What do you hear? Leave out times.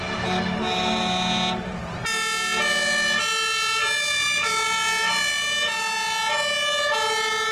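Fire engines' two-tone sirens sounding together, several overlapping at different pitches.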